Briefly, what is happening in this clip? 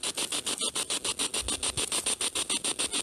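Spirit box sweeping through radio stations.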